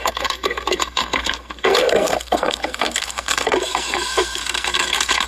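Dense, irregular crackling and popping of a wood cooking fire.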